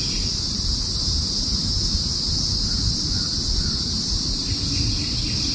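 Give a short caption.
Cicadas singing in a steady, continuous high-pitched drone.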